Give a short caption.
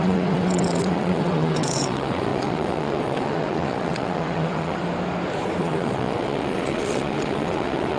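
Steady rush of flowing river water.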